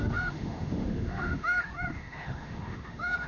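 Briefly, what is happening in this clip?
Snow geese calling: a dense, continuous chorus of short, overlapping honks from a flock. Gusts of wind rumble on the microphone underneath, swelling and fading.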